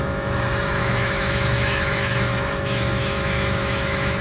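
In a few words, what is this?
airbrush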